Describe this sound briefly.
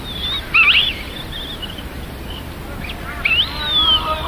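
Wild birds calling over a steady outdoor background.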